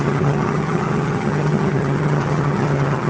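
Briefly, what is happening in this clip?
Turbine engines of a firefighting helicopter starting up.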